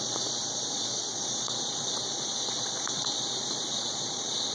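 Raccoons foraging and eating around small plastic food containers: a few light, sharp clicks and taps scattered through, over a steady high hiss.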